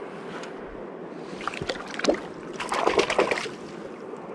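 River water running steadily, with two short bursts of splashing in the middle, the second and louder one about three seconds in.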